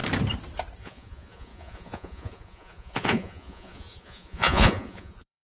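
Refrigerator door slammed, with a low steady hum from the fridge underneath. There is a thud near the start and another a little after three seconds, and the loudest, a quick double bang, comes near the end.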